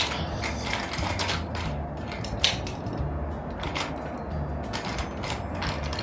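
Plastic clicks and clatter as a Plarail toy train's cars are handled and pushed along plastic track, with a few sharper clicks a second or more apart over a low, uneven rumble.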